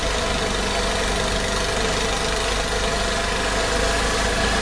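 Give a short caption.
1989 Toro 824 snowblower's Tecumseh HM80 single-cylinder engine running steadily while clearing snow.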